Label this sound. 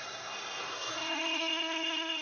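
router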